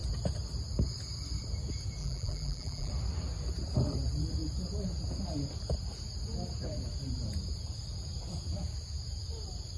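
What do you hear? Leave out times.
Steady high-pitched insect chorus over a low rumble.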